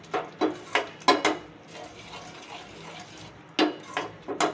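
Metal spoon scraping and clacking against a stainless steel pan while stirring thick, crumbly palkova near the end of its cooking. The knocks come unevenly, a cluster in the first second and a half, then quieter scraping, then more knocks near the end.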